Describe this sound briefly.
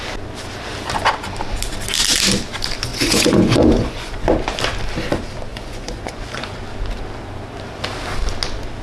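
Unboxing handling noise: a cardboard box and a plastic accessory bag rustling and crinkling, with irregular clicks and knocks as the jump starter's parts are set down on a wooden table.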